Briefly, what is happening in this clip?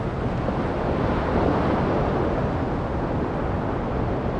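Ocean waves breaking and washing up a sandy beach.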